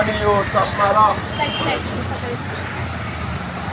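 A voice speaks for about the first second, then a steady low engine rumble of a vehicle running nearby carries on alone.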